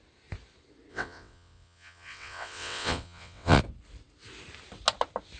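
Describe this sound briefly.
Scattered knocks, clicks and rustles of hands handling things in a toolbox: a clear plastic parts case and a screwdriver.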